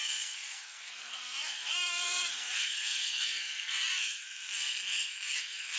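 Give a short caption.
HPI F4.6 two-stroke nitro engine of a radio-controlled T-Maxx monster truck revving up and down as it is driven, a high buzzing whine whose pitch rises and falls over and over.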